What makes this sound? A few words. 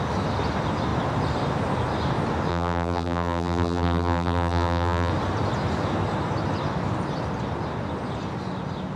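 outdoor ambience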